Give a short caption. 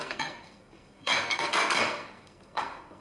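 Serving utensils and cutlery clinking and scraping against plates and dishes as food is dished out at a table.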